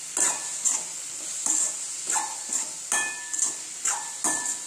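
Perforated metal spoon scraping and knocking against a metal pan as mini idlis are tossed in masala, an uneven stroke every half second or so, over a faint steady frying sizzle.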